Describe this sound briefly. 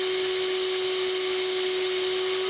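Vacuum cleaner motor running steadily with a constant whine, supplying the air that drives a Lego air engine.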